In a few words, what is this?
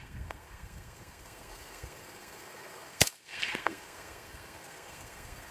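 rifle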